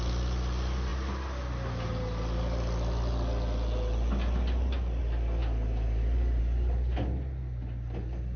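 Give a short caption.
Bobcat 630 skid-steer loader's engine running hard while it works a gravel stockpile, with a rushing noise over it for the first part.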